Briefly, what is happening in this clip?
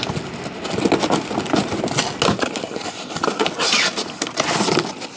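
A cardboard shipping case being opened and its shrink-wrapped Tier One baseball card boxes taken out and stacked.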